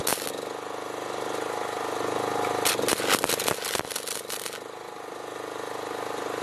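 Arc welding on steel angle iron: the arc crackling and sizzling, with a run of sharper crackles around two and a half to four and a half seconds in.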